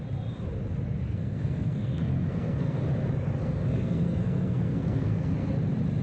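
Motor scooter riding at crawling speed in traffic, its small engine giving a steady low rumble with road noise.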